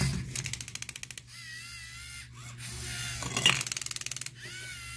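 LEGO Mindstorms EV3 motors driving a robot arm: several runs of a wavering motor whine, with rapid mechanical clicking from the gear train about a second in and again just past the middle. The arm is carrying a green M&M over to its bowl and dropping it.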